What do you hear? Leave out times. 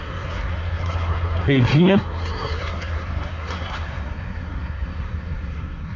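A seine net on wooden poles dragged through a shallow muddy puddle, with faint splashing over a steady low rumble.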